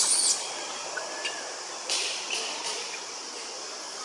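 Long-tailed macaque giving short, harsh, high-pitched squeals: one right at the start and another about two seconds in, over a faint steady high hiss.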